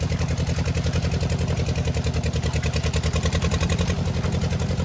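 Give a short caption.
A small engine running steadily, with a fast, even beat over a low hum.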